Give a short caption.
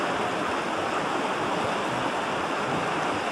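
Shallow mountain trout stream running steadily over stones.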